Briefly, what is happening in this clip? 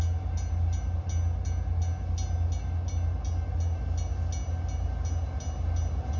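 Diesel freight locomotives approaching under power, a loud steady low rumble.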